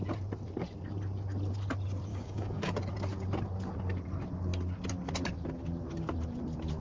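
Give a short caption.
Red Injen aftermarket intake tube being worked down into the engine bay and pushed onto its coupler: a run of irregular knocks, clicks and scrapes as it bumps and rubs against engine-bay parts.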